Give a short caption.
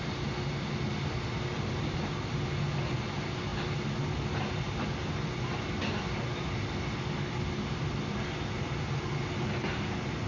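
Mugunghwa-ho passenger train running, heard from inside the carriage: a steady low rumble of wheels on rail under a constant hum, with occasional faint clicks.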